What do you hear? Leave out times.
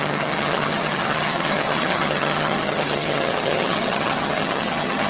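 Top Fuel Funny Car engines, supercharged V8s burning nitromethane, idling steadily and loudly after the burnout.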